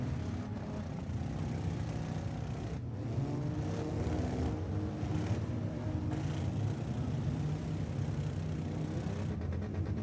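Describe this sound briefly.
Several demolition derby cars' engines running and revving up and down at once.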